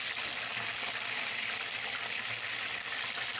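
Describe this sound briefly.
Flour-breaded chicken pieces shallow-frying in hot oil in a pan, a steady, even sizzle.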